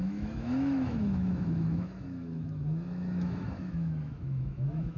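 Off-road 4x4's engine revving unevenly, its pitch climbing sharply about a second in, then falling and rising again as the throttle is worked.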